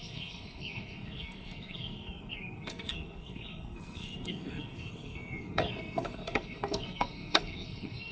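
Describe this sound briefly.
Birds chirping continuously in the background, with scattered sharp clicks and taps of a screwdriver working screws out of a plastic headlight housing.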